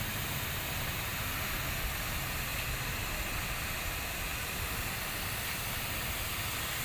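Steady hiss of a fine high-pressure water spray from an HTP sprayer gun striking a concrete wall.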